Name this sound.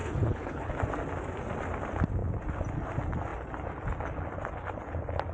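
bicycle tyres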